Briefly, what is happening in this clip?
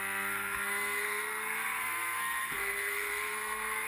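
Inline-four sport bike engine at race pace, heard onboard over a steady rush of wind.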